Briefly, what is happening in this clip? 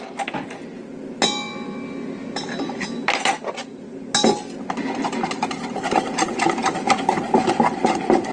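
Stainless steel mixing bowl clinking and knocking as a metal whisk and spoon work in it.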